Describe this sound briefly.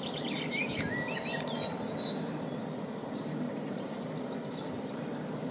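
Wild songbirds singing over a steady low background noise: high phrases that repeat several times, among them short fast trills, with a few isolated sharp knocks.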